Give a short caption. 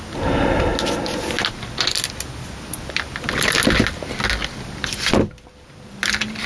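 Scattered clicks, taps and rustling of hands handling the plastic and metal parts and small screws of a radio-control crawler's chassis, with a few louder knocks.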